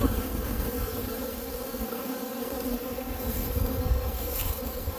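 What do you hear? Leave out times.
A honeybee swarm buzzing steadily in the open air.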